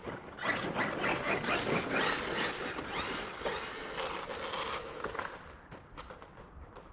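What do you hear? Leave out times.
Traxxas Maxx RC monster truck driving past repeatedly: its brushless electric motor whines, rising and falling in pitch as it speeds up and slows, over tyre noise on wet pavement.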